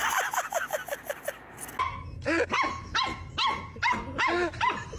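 A dog yips in a quick run of short calls, then, after a break about two seconds in, a puppy barks again and again in high yaps, about three a second.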